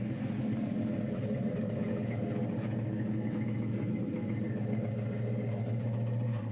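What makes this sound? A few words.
car engine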